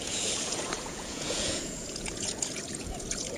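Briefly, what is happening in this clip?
Fishing groundbait being mixed by hand in a container.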